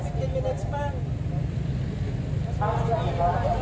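Bystanders talking in short bursts over a steady low rumble of street traffic.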